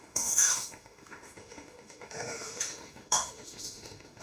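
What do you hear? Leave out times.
A steel spoon scrapes and clinks against a glass bowl as thick cooked dal is scooped out into a non-stick kadai.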